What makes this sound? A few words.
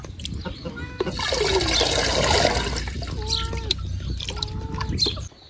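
pouring liquid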